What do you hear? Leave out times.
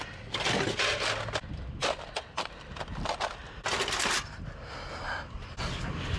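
Irregular clattering, knocking and cracking of hard scrap items being handled and moved about, a string of uneven sharp knocks with short pauses between them.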